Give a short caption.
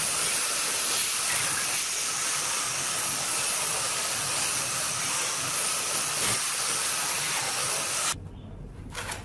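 Angle grinder with an abrasive sanding disc running steadily while sanding rust off a metal refrigerator panel.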